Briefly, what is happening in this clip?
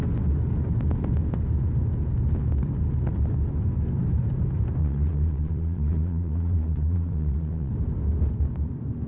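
Airbus A340 takeoff heard from inside the cabin: the engines at takeoff thrust over a heavy rumble of the wheels on the runway.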